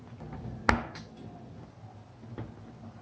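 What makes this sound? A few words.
handling noise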